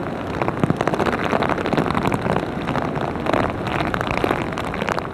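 Rain pattering on a surface: a steady dense patter of many small, irregular drops and clicks.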